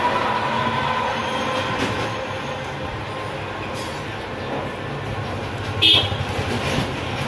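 Vinyl electrical tape being unrolled and wrapped around a wire joint, over a steady low rumbling hum. A short, sharp crackle stands out about five and a half seconds in.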